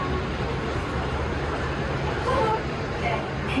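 Zurich airport Skymetro shuttle train running, heard from inside the car: a steady rumble with a low hum. Faint voices come in near the end.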